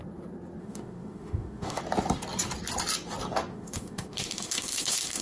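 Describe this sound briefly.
Foil wrapper of a 2017 Topps Stadium Club card pack crinkling and tearing as it is ripped open by hand.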